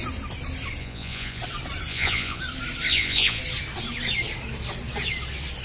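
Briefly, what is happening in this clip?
Chickens clucking.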